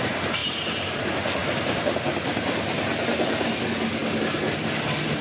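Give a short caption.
Steel-wheeled coal hopper cars of a freight train rolling past at close range: a continuous rumble, with wheels clicking steadily over the rail joints.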